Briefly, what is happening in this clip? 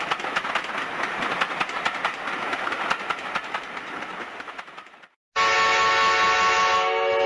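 Passenger train running.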